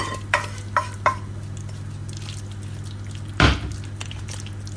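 Thick vegetable pie filling being scraped from a bowl into a ceramic pie dish: a few sharp knocks and scrapes against the bowl in the first second and a half, then one loud thump about three and a half seconds in, over a steady low hum.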